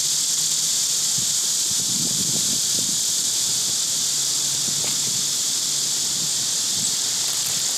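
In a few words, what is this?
insects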